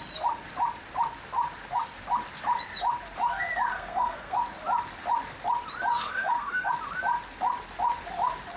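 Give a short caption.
Female white-breasted waterhen calling.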